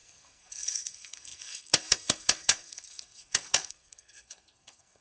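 Vermicompost being shaken through a round metal mesh sieve: a brief rustling hiss of compost on the mesh about a second in, then a quick run of five sharp metallic clinks and two more over a second later as the sieve knocks about.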